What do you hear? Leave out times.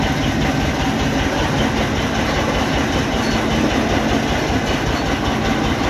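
Steady machine running noise with a fast, even rattle and a low hum.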